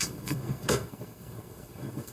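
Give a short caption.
Plastic mouthwash bottles being handled on a wooden desk: a run of irregular small clicks and taps.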